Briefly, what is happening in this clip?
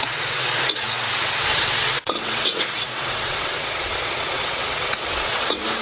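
Beef and winged beans sizzling in a hot wok, with a metal spatula scraping and clicking against the pan.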